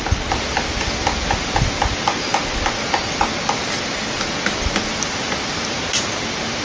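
Lilford's white-backed woodpecker pecking at tree bark: a run of faint, even taps about four a second for a few seconds, then a few scattered taps.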